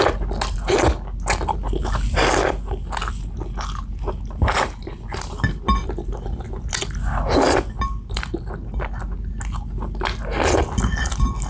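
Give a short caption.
A person eating close to the microphone, biting and chewing on pieces of saucy pork curry held in the fingers. It comes as many short, wet smacking and crunching clicks at uneven intervals.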